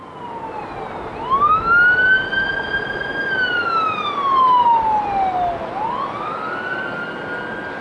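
A siren wailing. Its pitch sweeps up quickly, holds high for a couple of seconds and slides slowly down, then climbs and falls a second time.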